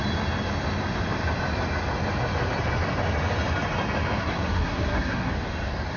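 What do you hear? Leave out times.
Freight train cars rolling past: a steady rumble of steel wheels on the rails from a long string of covered hoppers and mixed manifest cars.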